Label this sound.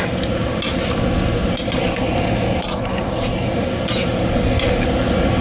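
stirring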